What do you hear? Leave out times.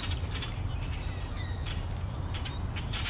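Wild birds calling in short, scattered chirps over a steady low background rumble.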